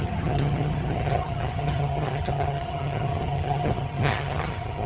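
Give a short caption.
Yokohama Municipal Subway 3000A train heard from inside the car while running at speed: a dense low rumble of wheels on rail under a steady high whine from its Mitsubishi GTO-VVVF traction inverter.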